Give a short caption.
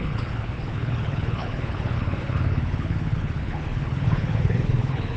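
Road traffic with car engines running close by.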